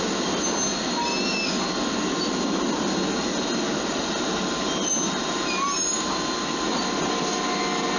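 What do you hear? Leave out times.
Keio 7000 series electric train with field-chopper control running, heard inside the car through a low-quality phone recording.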